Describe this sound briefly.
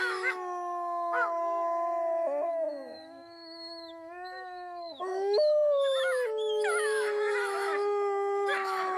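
Gray wolves howling together.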